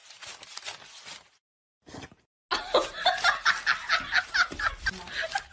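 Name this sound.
banknotes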